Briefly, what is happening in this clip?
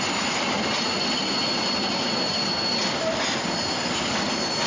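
Freight train of empty container flat wagons rolling past behind an SBB Cargo class 482 electric locomotive, the wheels squealing in several high steady tones over the rolling noise.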